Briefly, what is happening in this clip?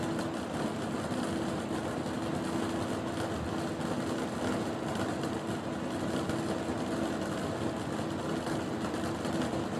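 Electric desk fan running: a steady whirring hum with a faint low drone, unchanging.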